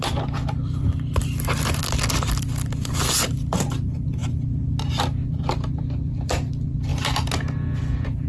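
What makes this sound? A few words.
paper sleeve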